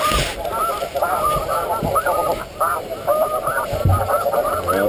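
Snow geese calling: a dense chorus of many short, overlapping honks. A single thump comes about three and a half seconds in.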